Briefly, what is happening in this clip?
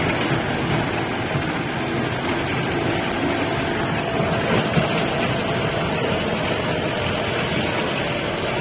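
Safari jeep's engine running, a steady dense mechanical noise.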